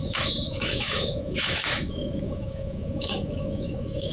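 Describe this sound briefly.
Kitchen knife slicing crisp green beans against a wooden cutting board: about a dozen short, sharp cuts at an uneven pace.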